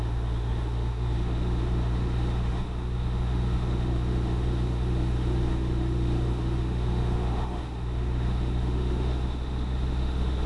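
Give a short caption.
BMW R1200RT's flat-twin boxer engine running at a steady cruise, heard from the rider's seat with wind rush.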